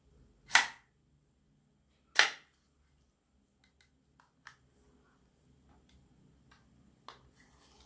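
Hinges of a plastic and aluminium foldable phone stand clicking as it is folded: two loud sharp clicks about a second and a half apart, then fainter clicks and light handling taps.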